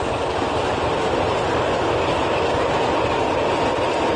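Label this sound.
diesel locomotive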